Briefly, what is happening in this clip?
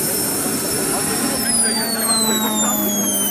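Radio-controlled Extra 330SC model aerobatic plane flying overhead.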